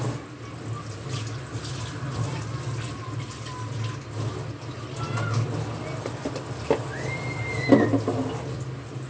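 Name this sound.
water tap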